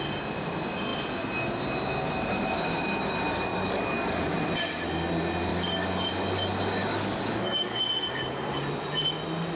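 Alstom Citadis 302 tram running past close by on curved track, its wheels squealing in several steady high tones over a low rumbling hum, with one sharp click about four and a half seconds in.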